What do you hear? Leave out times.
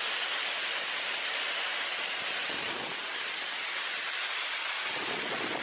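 Bare brushed vacuum cleaner motor with its two-stage impeller switching on suddenly and running at full speed, a loud steady rush of air with a thin high whine.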